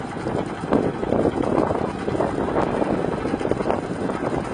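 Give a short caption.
A motor vehicle on the move, heard from on board: steady engine and road noise, with a few short swells.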